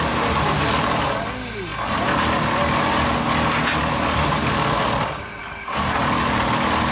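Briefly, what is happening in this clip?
Drum concrete mixer running.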